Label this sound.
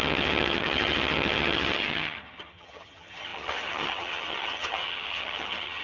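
machine gun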